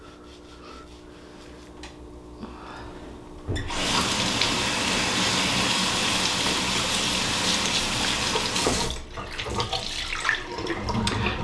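Bathroom sink tap running into the basin: it comes on suddenly about three and a half seconds in, runs steadily for about five seconds, then is turned off, followed by a few small knocks.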